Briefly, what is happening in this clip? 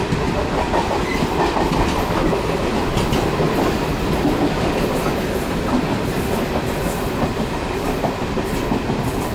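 Steady rolling rumble and rattle of an electric suburban train (EMU) heard from its open doorway, with the wagons of a freight train running close alongside on the next track; wheels clack over rail joints in many short sharp clicks.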